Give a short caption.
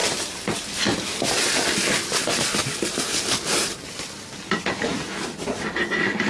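Plastic bags and sleeves crinkling and rustling as antennas are handled and unwrapped, with light taps and clicks as pieces are set down on the table.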